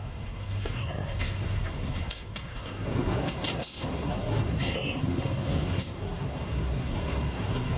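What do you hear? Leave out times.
Small metal copier drive parts (gears, bushing and bracket) being handled by hand: scattered light clinks and knocks over a steady low rumble.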